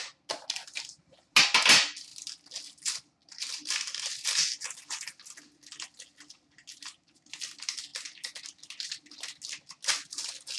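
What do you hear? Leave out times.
Plastic wrapping of an Upper Deck Premier hockey card box and pack being torn open and crumpled by hand: a long run of short, irregular crinkling rips and rustles. A faint steady hum runs underneath.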